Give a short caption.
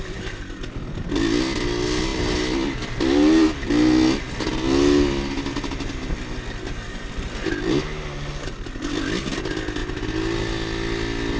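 A 1986 Husqvarna 400 motocross bike's two-stroke engine, heard from the bike as it is ridden hard.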